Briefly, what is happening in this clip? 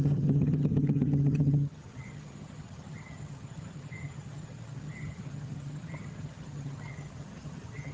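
Small motorcycle engine running loud and close.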